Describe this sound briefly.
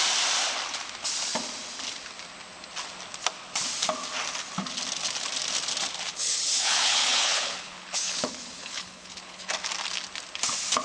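UP300K vertical granule filling and packing machine running through its cycle.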